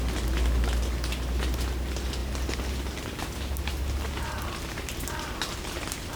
Soundscapes > Urban
Subject : Recording the morning church bells in Gergueil from under a big chestnut tree. Date YMD : 2025 September 01 Around 06h58 Location : Gergueil 21410 Bourgogne-Franche-Comté Côte-d'Or France. Sennheiser MKE600 with stock windcover. P48, no filter. Weather : Slight rain. Processing : Trimmed and normalised in Audacity. Notes : You can hear a bus park near the town hall and leave its engine on. It had more patience than I did. (I was standing in an akward position holding the H2n.)